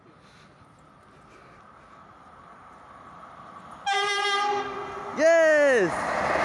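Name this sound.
train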